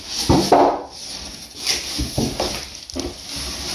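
Packaging being handled: a plastic bag crinkling and a cardboard box rustling as a plastic-wrapped multicooker is lifted out. There are several knocks, the loudest just under a second in.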